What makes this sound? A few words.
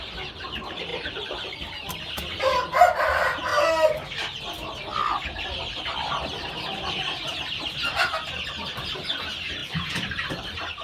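rooster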